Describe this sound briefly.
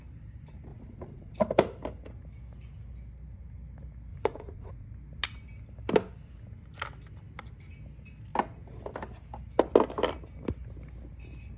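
Small plastic toy kitchen pieces and packaging being handled: scattered light clicks, taps and clinks.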